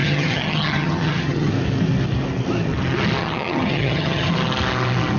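Pitts S-2S aerobatic biplane's piston engine and propeller droning steadily overhead as it climbs, the pitch wavering a little.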